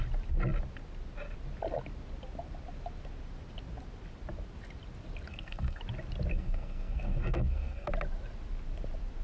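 Underwater sound through a submerged handheld camera: a constant muffled rumble of moving water against the housing. It swells louder near the start and again about three-quarters of the way through, with scattered sharp clicks and knocks.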